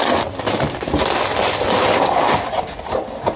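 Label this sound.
plastic bag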